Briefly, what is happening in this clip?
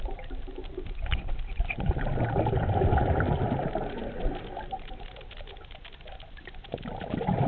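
Scuba diver's exhaled breath bubbling out of the regulator, heard underwater.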